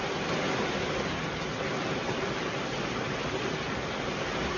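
Steady rain falling, an even dense hiss with no single drops or other sounds standing out.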